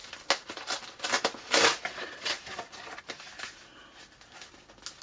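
Packaging being handled and opened by hand: rustling and crackling with a string of quick clicks and scrapes, the loudest about one and a half seconds in.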